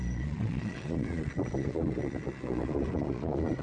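Vehicle cabin noise while riding along a road: engine hum that fades in the first second, then uneven rattling and knocking from the ride. A thin, steady high-pitched tone sounds throughout.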